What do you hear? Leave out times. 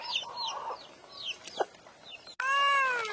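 Ducklings and chicks peeping in quick, high chirps.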